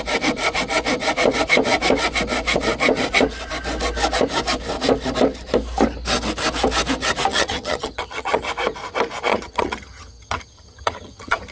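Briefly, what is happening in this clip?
Rapid, rhythmic rasping strokes on wood, with a couple of short breaks.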